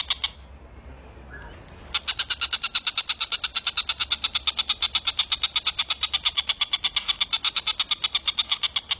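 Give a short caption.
Oriental dollarbird (tengkek buto) giving its chattering 'ngekek' call: a fast, steady run of rattling notes in long bouts, broken by four short pauses.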